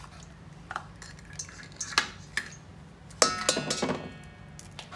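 Eggs being tapped against the rim of a stainless steel mixing bowl to crack them: several sharp knocks. The loudest group comes about three and a half seconds in and leaves the metal bowl ringing briefly.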